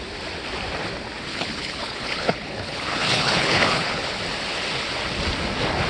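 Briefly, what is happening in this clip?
Sea waves washing against the granite blocks of a breakwater.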